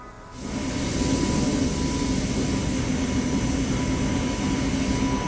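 Steady mechanical drone, starting about half a second in: an even noise over a low hum, with a faint high tone that comes and goes.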